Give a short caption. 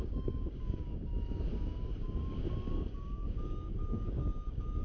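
Paragliding variometer beeping in quick, even pulses, its pitch drifting slowly up and down between about 1 and 1.3 kHz; steady beeping like this signals the glider climbing in lift. Under it, heavy wind rumble buffets the camera microphone.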